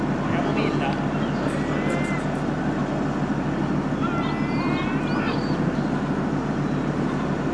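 Outdoor city street ambience: a steady rumble of traffic with indistinct voices.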